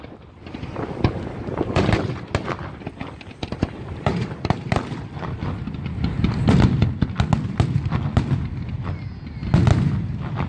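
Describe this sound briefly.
Fireworks display: aerial shells bursting in rapid, irregular succession, many sharp bangs over a steady low rumble.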